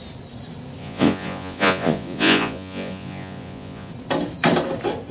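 Sharp metal clanks and knocks from hand work on a car's front suspension, the steering knuckle and hub assembly being handled and fitted: about five knocks, three in the first half and two close together near the end.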